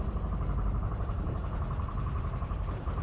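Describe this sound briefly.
A boat engine running steadily, an even unbroken drone with no change in speed.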